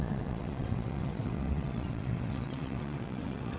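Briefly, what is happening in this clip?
Outdoor ambience.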